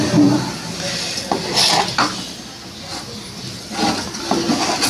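A knife slicing through a soft baked sponge cake, with faint scraping and a few light ticks as the blade meets the surface beneath.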